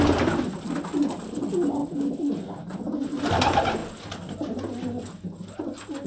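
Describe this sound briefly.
Domestic pigeons cooing, low calls repeated over and over, with a few brief loud bursts that fit wings flapping.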